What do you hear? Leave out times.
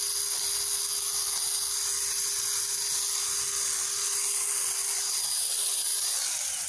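Battery-powered mini chainsaw running with a steady whine in a series of bursts as it cuts through thin shrub stems, its chain left untightened.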